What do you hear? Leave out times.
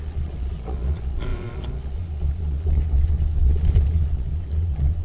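Steady low rumble of a car driving on a rain-soaked road, heard from inside the cabin.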